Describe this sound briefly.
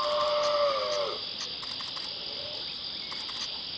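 Steady high-pitched insect chorus, like crickets, with faint scattered ticks.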